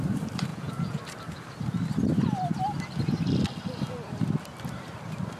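Footsteps on an asphalt road: irregular low scuffs and steps from people and a dog walking, with a faint short voice sound about two and a half seconds in.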